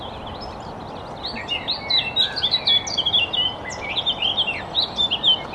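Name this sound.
songbird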